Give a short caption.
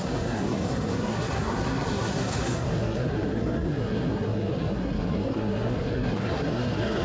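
Surf breaking steadily on a sand beach, with wind on the microphone.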